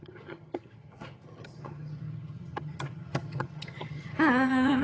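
Scattered clicks and knocks of a hand-held camera being carried, over a low steady hum; about four seconds in, a person's voice holds one loud, wavering note for under a second.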